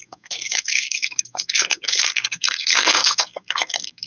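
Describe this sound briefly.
Foil wrappers of Donruss Optic trading-card packs crinkling and tearing as the packs are ripped open by hand. The sound comes in irregular rustling bursts with short pauses.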